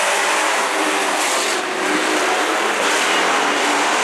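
A pack of dirt-track stock trucks racing around the oval, their engines running hard in a loud, continuous drone.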